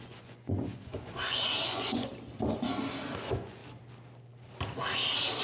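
WoodRiver No. 5½ bench plane taking two strokes along a hardwood board, each about a second of shaving hiss. Short knocks sound as the plane is set down on and lifted off the wood between strokes.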